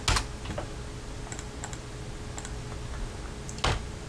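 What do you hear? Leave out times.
Computer keyboard typing.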